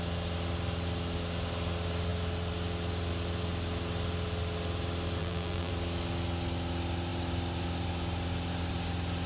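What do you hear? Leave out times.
Single-engine Cessna's piston engine and propeller running at steady cruise power, heard from inside the cabin as a constant low drone with a hum of steady tones over wind and engine noise.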